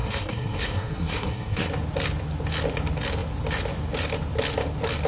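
A wood screw being driven by hand with a screwdriver through a metal door striker plate into wood, giving a short scraping squeak about twice a second as the screwdriver is turned.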